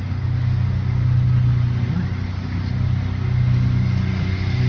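A car engine running steadily: a low, even hum with slow swells in loudness.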